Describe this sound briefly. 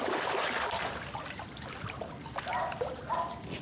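Heavy, irregular splashing and sloshing of swimming-pool water as a person thrashes and struggles in it, as if drowning.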